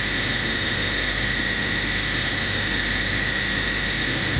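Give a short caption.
CNC lathe running a machining cycle.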